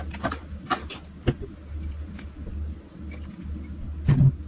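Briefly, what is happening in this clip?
Kitchen utensils and containers clicking, tapping and scraping while ingredients for a dip are measured out and mixed in a bowl, over a steady low hum.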